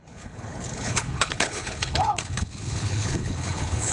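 Skateboard wheels rolling on asphalt with a steady low rumble, broken by several sharp clacks of the board popping and hitting the ground in a flip-trick attempt.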